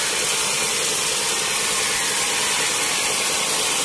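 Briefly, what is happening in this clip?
Band sawmill cutting a wet teak log lengthwise, its blade and motor running with a steady sawing hiss.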